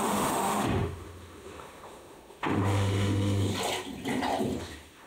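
Arçelik 5083 front-loading washing machine taking in water through its inlet valve: rushing water with a low hum that stops abruptly about half a second in. About two and a half seconds in, a second short hummed burst of inflowing water lasts about a second, then trickles and splashes away.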